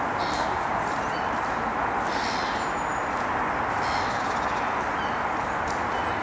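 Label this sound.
crow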